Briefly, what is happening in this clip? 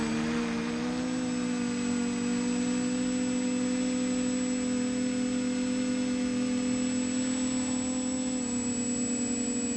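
TBS Discovery Pro quadcopter's brushless motors and propellers whining in flight, recorded on board, as several steady tones with a thin high whistle above them.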